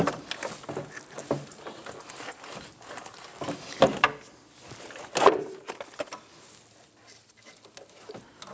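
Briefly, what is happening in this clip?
Irregular clicks, knocks and light rattles of gloved hands handling and shifting a car's radiator and AC condenser and the plastic trim around them.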